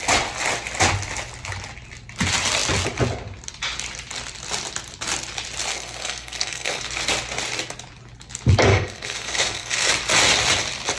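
Plastic packaging bags crinkling and rustling as they are handled and cut open with scissors, with scattered sharp crackles and a single thump about eight and a half seconds in.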